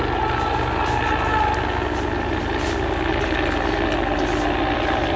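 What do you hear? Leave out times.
A steady low rumble with a fast, even flutter.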